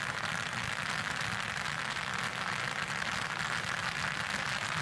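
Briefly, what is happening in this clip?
A row of ground-level fireworks fountains burning together, throwing crackling stars: a dense, unbroken crackle that stays steady and loud.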